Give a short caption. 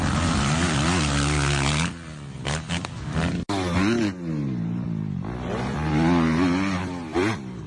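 Dirt bike engine revving hard, its pitch climbing and dropping again and again.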